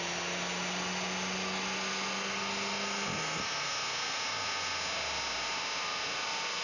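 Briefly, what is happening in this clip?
Stage 1-tuned VW Polo GTI 2.0 TSI turbocharged four-cylinder with REMUS exhaust doing a full-throttle dyno pull.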